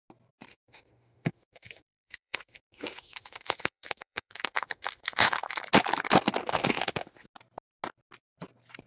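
Trading cards being flicked and a 2014 Topps Gypsy Queen pack wrapper being torn open and crinkled by hand: scattered light clicks, then a dense crackling stretch from about two and a half to seven seconds in.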